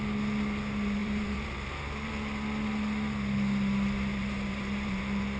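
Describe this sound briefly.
Sea-Doo personal watercraft engine running at a steady speed over the rush of water.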